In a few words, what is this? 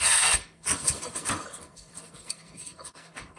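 wire handling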